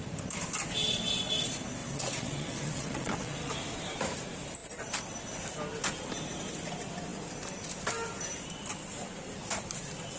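Busy street ambience with traffic hum and background voices, over which come scattered sharp clicks and knocks of hands mixing puffed rice in a plastic bowl and scooping it onto a plate. The loudest is a sharp knock with a brief squeak about four and a half seconds in.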